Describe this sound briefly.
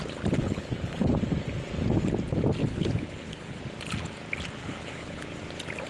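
Lake water sloshing and splashing around a wading fisherman as he works fish out of a net.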